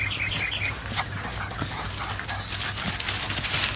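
Labrador retriever puppies give a quick run of short high squeaks in the first second, then their paws scuffle and rustle in dry leaf litter as they play.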